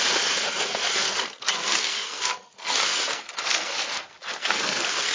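Large electric RC truck lying flipped over, its motor whining under throttle and its spinning tyres spraying dirt and gravel. It goes in about four bursts with short breaks between them.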